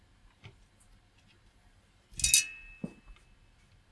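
Metal tweezers holding a small switch frame set down on the bench: one sharp metallic clink with a short ring about two and a half seconds in, then a lighter click, among faint handling ticks.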